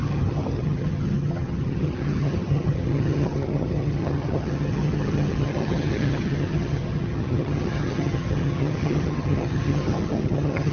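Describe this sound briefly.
Wind buffeting the microphone of a moving motorcycle, a steady low rumble with engine and road-traffic noise underneath.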